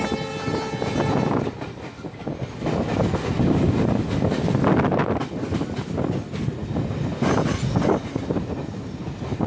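A WDP4 diesel locomotive's horn sounds once, for about two seconds, near the start, heard from a coach window of the train it is hauling. The train then runs on with a steady rumble and some wheel clatter on the rails.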